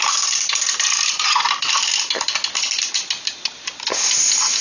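Wind-up mechanical kitchen timer being turned by hand: the dial ratchets with a quick run of clicks, then slower, sparser clicks as it is set, and a short buzzing rattle for under a second near the end.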